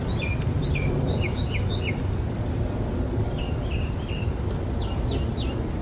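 A small bird calling over and over, a quick series of short chirps that each drop sharply in pitch. The chirps come in two runs, with a pause of about a second and a half between them, over a steady low outdoor background noise.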